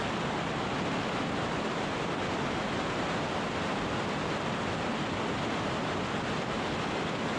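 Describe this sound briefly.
Fast river rapids rushing over boulders: a steady, even roar of white water.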